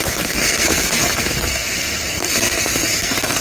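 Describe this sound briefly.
Cone fountain firework spraying sparks: a steady rushing hiss thick with fine crackling.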